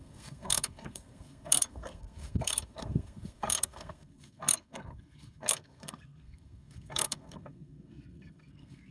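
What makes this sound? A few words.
ratchet wrench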